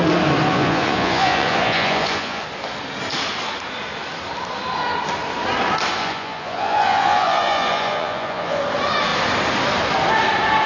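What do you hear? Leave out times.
Ice hockey play in a rink: thuds and slams of the puck and sticks against the boards, with spectators talking and shouting.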